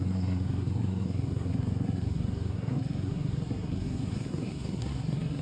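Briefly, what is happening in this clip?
Walk-behind lawn mower engine running steadily while cutting grass.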